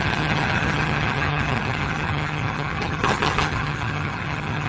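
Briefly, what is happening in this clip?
Small single-cylinder horizontal diesel engine running steadily with no load, with a rapid low chugging beat.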